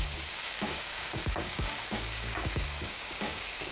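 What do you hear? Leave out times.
Chopped onions, tomatoes and green chillies sizzling in oil in a nonstick frying pan as a spatula stirs them, with frequent irregular clicks and scrapes of the spatula against the pan. The mixture is being sautéed down with ginger-garlic paste.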